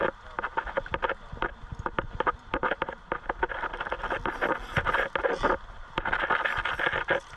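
Footsteps wading through shallow river water over gravel: repeated splashing with stones clicking and knocking underfoot.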